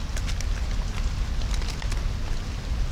22:09 Berlin, Königsheide, Teich - pond ambience
Deutschland, 17 April 2021